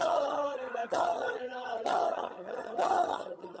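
A crowd of male mourners chanting a lament together while beating their chests (matam) in time, with one sharp slap about every second keeping the rhythm.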